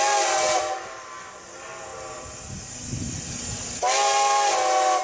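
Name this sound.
steam whistle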